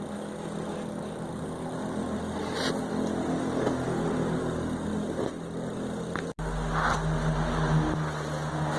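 A steady low mechanical hum that shifts in pitch twice, with a few faint clicks.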